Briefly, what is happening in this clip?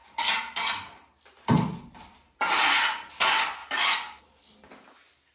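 Scraping strokes of a long metal straightedge drawn over fresh cement render, several quick strokes in two runs with a dull knock between them.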